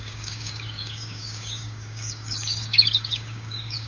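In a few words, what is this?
rooster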